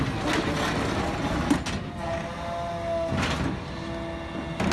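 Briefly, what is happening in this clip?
Automated side-loader garbage truck running, with a steady whine over its engine and repeated knocks and clatters of the arm and cart.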